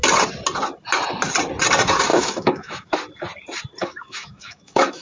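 Steel spoon scraping and clinking against a metal pan as semolina, grated coconut and powdered sugar are stirred, in irregular strokes, with a sharper knock about five seconds in.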